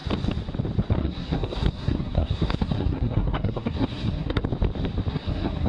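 Wind buffeting the microphone over the rush and splash of water along the hull of an 11 metre one design yacht under sail, a steady rumble broken by frequent crackles.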